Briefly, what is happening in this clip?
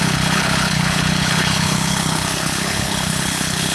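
Troy-Bilt gas edger engine being cold-started.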